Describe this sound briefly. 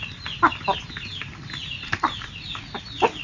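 Flock of Barred Plymouth Rock hens clucking while feeding, with a few louder calls and scattered sharp clicks and taps. A dense high chirping runs underneath throughout.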